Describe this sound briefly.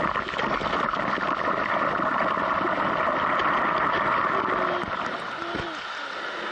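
Sea water sloshing and splashing close to the action camera's microphone, with a rushing wash of noise.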